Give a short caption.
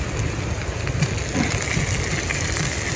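Chicken pieces sizzling in a frying pan on a wood stove: a steady frying hiss with scattered short pops and crackles.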